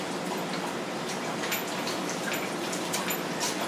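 Steady room tone, an even hiss with a faint low hum, broken by a few faint clicks.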